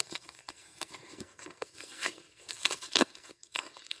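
Cardboard Priority Mail shipping box and its tape being pried and torn open: a run of irregular crinkles, scrapes and tears, with the sharpest tearing a little after three seconds in.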